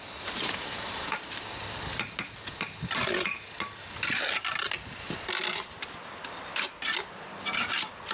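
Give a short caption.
Steel brick trowels scraping and slapping mortar on a plastic spot board, and bricks being tapped down into their mortar bed, in a steady run of irregular sharp scrapes and knocks. A faint low hum runs underneath.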